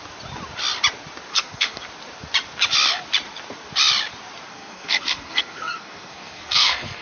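Gulls calling: a string of short, harsh squawks, with a few longer calls about two and a half, three and a half and six and a half seconds in.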